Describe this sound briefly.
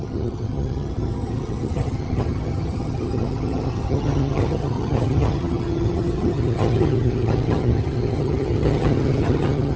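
Tsurumai Line 3000-series subway train pulling out of the station and accelerating past, its wheel and motor rumble growing steadily louder as it nears.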